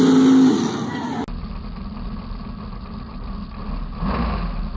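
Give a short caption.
Mud-racing car's V8 engine running hard through a mud pit, its pitch climbing in steps.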